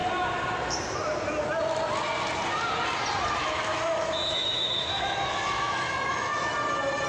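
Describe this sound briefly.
Indoor volleyball game: the ball thuds as it is bounced and struck, under a steady mix of players and spectators calling out.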